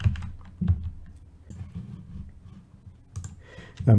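Computer keyboard keystrokes: a few separate key taps in the first second and another pair near the end, over a faint steady low hum.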